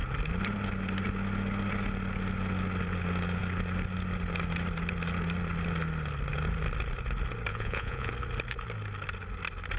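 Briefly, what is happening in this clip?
Honda off-road vehicle engine running under way.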